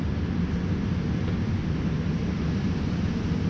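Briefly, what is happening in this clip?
Steady low rumble of city street ambience, an even hum of distant traffic and urban noise.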